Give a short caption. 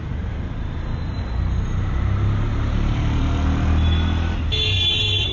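Street traffic of motorbikes and auto-rickshaws.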